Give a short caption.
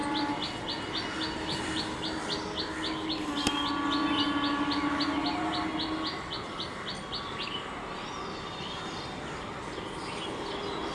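Electric multiple unit local trains approaching and sounding their horns in steady blasts.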